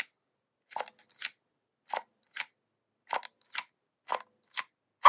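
Plastic clicking from a Guts Man action figure's push-down head mechanism. There are about five presses, roughly one a second, and each gives a pair of clicks about half a second apart. The presses pump the figure's rubbery belly out.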